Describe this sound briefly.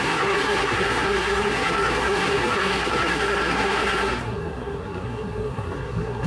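2015 Ford F-150 engine cranking on its starter with propane fed into the air intake, and not firing.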